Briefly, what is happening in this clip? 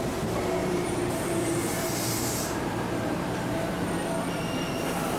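Seibu 10000 series electric limited express train running, heard from inside the passenger car: steady rumble of wheels on rail with a humming whine from the traction motors and gears.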